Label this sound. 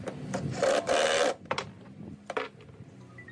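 scraping tool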